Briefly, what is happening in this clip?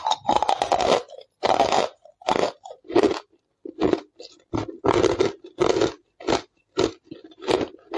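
Hard white crushed ice being bitten and chewed close to a clip-on microphone.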